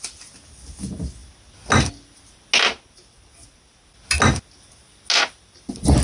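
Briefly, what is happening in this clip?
Old rusty metal parts clanking and clinking against each other as they are picked up and handled, over a low steady hum.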